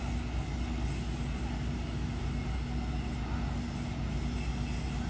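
Diesel engines of heavy cranes running steadily as they hold a steel bridge girder aloft: a constant low drone with a steady hum.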